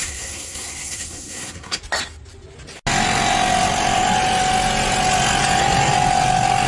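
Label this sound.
tyre inflator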